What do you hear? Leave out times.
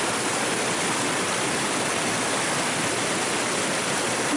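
Shallow rocky stream running over stones.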